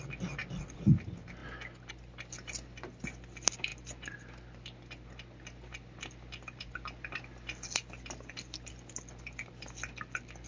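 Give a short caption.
A cat licking Churu paste from a squeeze tube held in the hand: soft, wet, fast and irregular licking clicks.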